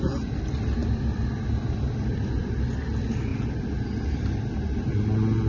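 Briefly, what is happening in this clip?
Steady low rumble and hum of running rooftop air-conditioning machinery.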